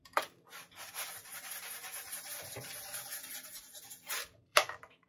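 Everything bagel seasoning rattling in a plastic shaker jar as it is shaken over vegetables, a continuous gritty rasp lasting about four seconds. A few sharp clicks follow near the end.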